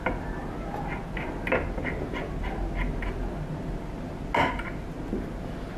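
Small metallic clicks and taps of a grinding-wheel mandrel being fitted into an opened drill chuck, with one sharper click about four seconds in.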